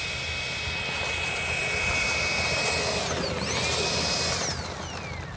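RC model jet's engine whining at high power as the jet speeds along the runway. It grows louder as it nears and passes close by about three and a half seconds in, its pitch dropping as it goes past, then fades.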